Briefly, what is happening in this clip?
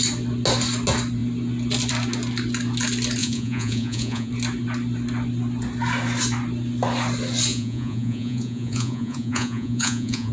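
Metal cookie scoop scraping and clicking against a stainless steel mixing bowl as dough is scooped out, with irregular clicks of the scoop's spring-release lever and soft taps as dough is set on a parchment-lined baking sheet. A steady low hum runs underneath.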